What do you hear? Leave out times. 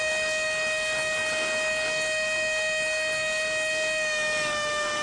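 70mm electric ducted fan of an RC jet running at high power, heard up close as a loud, steady whine.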